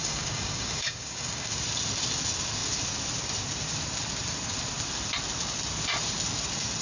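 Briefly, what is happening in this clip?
Sausages and a burger sizzling in a frying pan on a gas camping stove, with a few sharp spits and pops.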